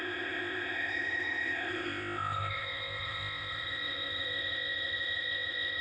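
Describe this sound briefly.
ParkZone Icon A5's brushless electric motor and pusher propeller whining in flight, heard from the plane's onboard camera with wind rumbling on the microphone. The whine rises slightly.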